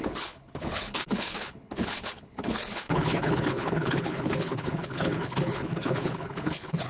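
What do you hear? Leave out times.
Sheet-metal shear and power press working steel sheet: sharp metal knocks and clanks.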